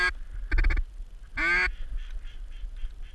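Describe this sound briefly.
Ducks quacking.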